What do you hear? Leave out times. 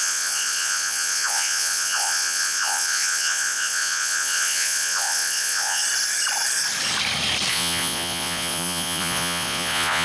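Tropical night chorus: steady shrill insect trilling, one part pulsing evenly.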